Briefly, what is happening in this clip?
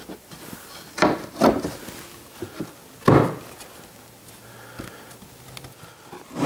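Glued wooden tray parts being fitted and pressed together by hand: a series of irregular wooden knocks and thuds with rubbing between them.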